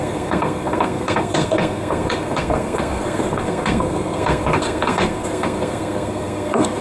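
Light clicks and knocks of metal fittings being handled and adjusted on a JET wood lathe's tailstock and tool rest, irregular, with one sharper knock about six and a half seconds in.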